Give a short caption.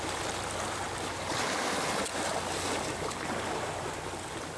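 Waves washing on a shore.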